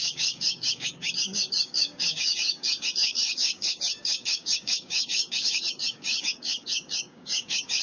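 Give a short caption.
Javan myna nestling begging.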